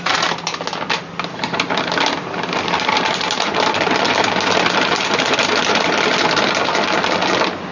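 Pancake mix pouring from its plastic packet into a bowl: a dense, rapid crackle of packet and pouring powder that stops sharply about a second before the end.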